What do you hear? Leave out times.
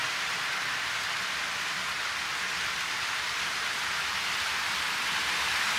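HO scale model freight train rolling past on sectional track: a steady, rain-like rushing clatter of many small wheels on the rails.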